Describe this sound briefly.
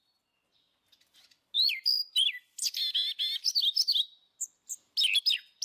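A male Siberian rubythroat sings loudly in a series of varied phrases.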